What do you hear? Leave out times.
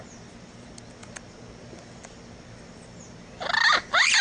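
Parrots squawking.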